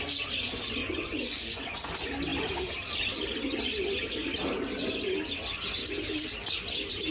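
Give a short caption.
Pigeons cooing over and over, with a steady chatter of high-pitched chirping.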